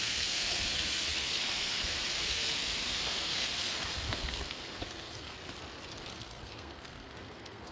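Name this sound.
sliding gravel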